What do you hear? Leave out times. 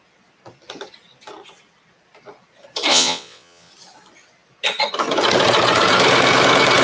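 Sewing machine stitching through overlapped leather scraps.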